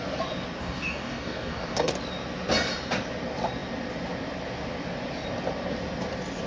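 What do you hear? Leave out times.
A scalloped knife knocking sharply on a plastic cutting board a few times while slicing bell peppers, over a steady mechanical hum.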